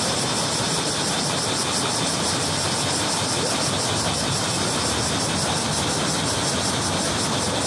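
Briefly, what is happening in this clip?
A small, shallow stream running over stones: a steady rush of flowing water.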